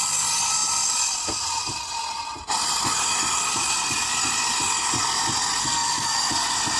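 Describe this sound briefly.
Handheld electric power tool working a wooden boat plank.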